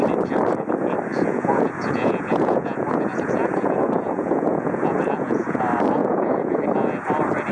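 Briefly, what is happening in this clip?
Indistinct, muffled speech running on continuously, mixed with steady rushing wind noise on the microphone.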